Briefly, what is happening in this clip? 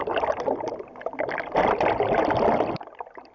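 Pool water sloshing and gurgling right at the microphone, with small splashes.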